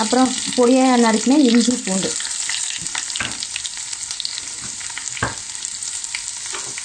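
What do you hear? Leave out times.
Tempering of ghee, mustard seeds, cumin, dried red chillies, curry leaves and chopped garlic sizzling in a small steel pan: a steady frying hiss with scattered crackles and pops.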